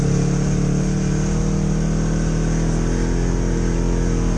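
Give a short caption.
Polaris RZR XP 1000 side-by-side's parallel-twin engine running steadily under way at moderate throttle.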